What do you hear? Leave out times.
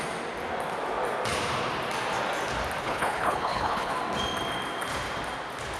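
Table tennis balls clicking sharply off paddles and tables, irregularly and from several tables at once, over the hubbub of a sports hall.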